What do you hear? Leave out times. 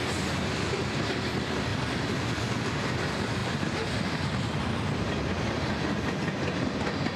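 Cars of a manifest freight train rolling steadily past close by: steel wheels clattering over the rail.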